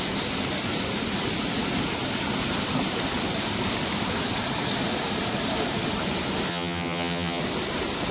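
Muddy floodwater rushing steadily over a rubble-strewn road, with no break or change.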